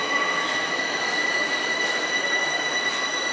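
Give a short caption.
Metro train at the platform, giving a steady high-pitched whine over a dense rushing hum.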